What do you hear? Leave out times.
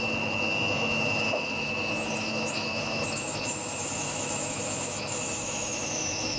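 Electric hand mixer running at low speed.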